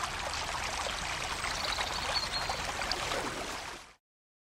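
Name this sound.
stream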